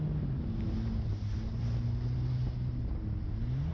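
Yamaha GP1800 jet ski's four-stroke engine running under way, with wind rushing over the microphone and water noise. The engine note drops slightly about half a second in and climbs near the end as the throttle opens.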